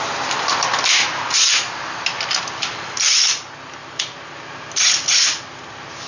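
Cordless impact wrench hammering in short bursts, each under a second, as it drives the forcing screw of a C-frame bearing press to push the wheel bearing out of the steering knuckle, with a few light clicks between bursts.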